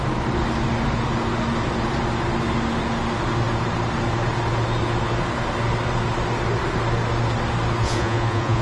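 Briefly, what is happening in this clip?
JR West 227 series electric train pulling into the platform and stopping.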